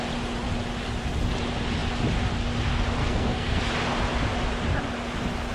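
Water rushing down side-by-side racing water slides, with a louder splash about three seconds in as two riders slide down into the run-out. Wind buffets the microphone, and a steady hum runs underneath.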